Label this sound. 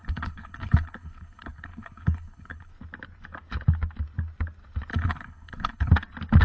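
thumps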